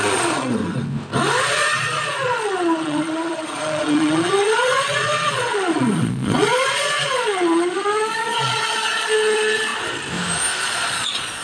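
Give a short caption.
Corded electric drill boring into a concrete wall, its motor whine rising and falling in pitch as the bit loads up and the trigger is eased, over a gritty grinding.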